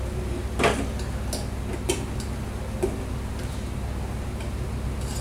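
A steel ladle stirring curry in a pressure cooker pot, clinking against the pot's metal side a handful of times, loudest about half a second in, over a steady low hum.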